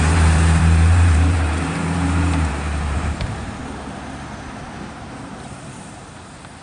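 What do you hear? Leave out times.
DAF fire engine's heavy diesel engine running close by, with a low steady drone and tyre and road noise.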